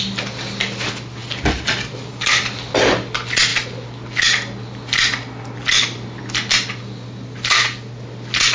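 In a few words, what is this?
clicks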